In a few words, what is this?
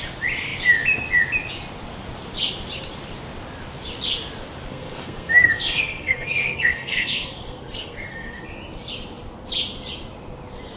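bird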